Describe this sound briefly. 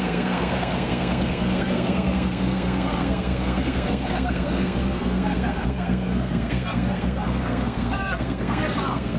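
Abarth Grande Punto Super 2000 rally car's engine idling steadily, with crowd voices around it.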